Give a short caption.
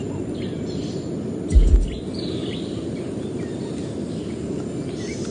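Water sloshing and splashing in a plastic tub as a hand stirs it, over a steady rushing water noise.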